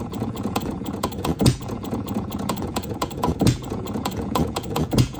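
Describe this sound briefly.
Scale-model Jacobson hit-and-miss gas engine running, its flywheels turning steadily.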